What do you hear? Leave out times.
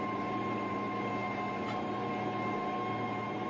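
International 3588 2+2 tractor's diesel engine running steadily under load as it pulls a 25-foot disc through corn stubble.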